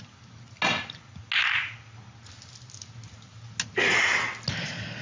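Snooker shot: the cue tip strikes the cue ball with a sharp click about a second in, then the cue ball cracks into the pack of reds half a second later, a cluster of ball-on-ball clicks dying away. Near the end comes a short burst of soft noise and one more click.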